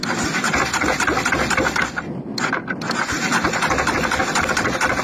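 Motorcycle engine running and driving a wooden propeller, a fast, continuous mechanical clatter with a brief dip about halfway through.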